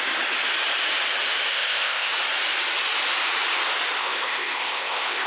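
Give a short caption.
Freight train of covered sliding-wall wagons passing close by.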